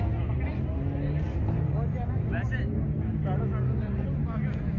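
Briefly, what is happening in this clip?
Chatter of many voices in a crowd, none standing out, over a steady low rumble.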